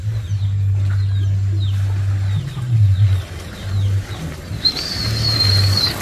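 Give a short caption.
Birds chirping and calling, over a low rumble.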